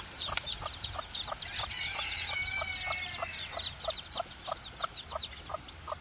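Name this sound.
chicken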